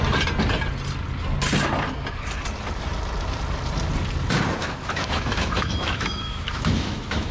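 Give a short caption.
Scrap metal clanking and banging at irregular intervals over the steady low hum of an idling engine.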